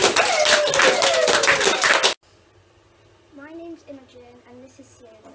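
A small group clapping hands in a classroom, with a child's voice whooping over the applause; the clapping cuts off abruptly about two seconds in. Faint voices follow.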